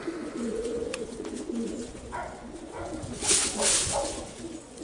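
Domestic pigeons cooing over and over in short low notes, with two brief whooshes of noise about three and a half and four seconds in.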